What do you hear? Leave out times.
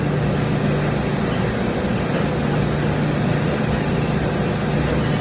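Steady low hum and noise of laundromat machines running, the hum dropping out briefly a few times and coming back.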